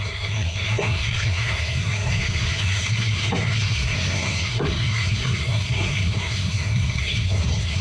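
Tilapia frying in hot oil in a pan: a steady sizzle with three sharp pops of spattering oil, over a low hum.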